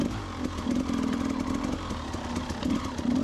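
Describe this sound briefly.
Husqvarna TE300 300cc carburetted two-stroke enduro bike's engine running under way, heard close up. Its revs rise and fall again and again as the throttle is opened and closed.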